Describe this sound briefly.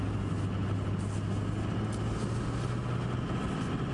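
Vehicle driving on a highway, heard from inside the cabin.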